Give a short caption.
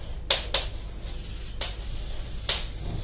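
Chalk scratching and tapping on a blackboard as words are handwritten: about seven short strokes at uneven intervals, with a faint steady low hum underneath.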